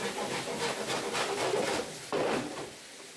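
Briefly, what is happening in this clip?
Quick scraping and rubbing strokes.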